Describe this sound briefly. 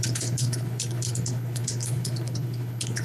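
Computer keyboard typing: irregular, scattered keystroke clicks over a steady low hum.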